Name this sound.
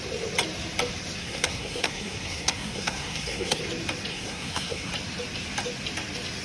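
cuckoo clock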